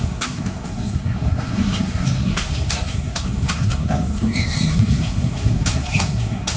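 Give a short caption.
Freight train of steel gondola cars rolling past close by: a steady low rumble of wheels on rail, with frequent sharp clicks and clanks from the wheels and running gear.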